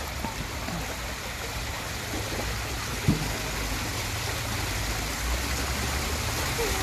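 Water jets of a splash fountain spurting up and falling back onto a metal floor grate, a steady spatter of water. A single sharp knock comes about three seconds in.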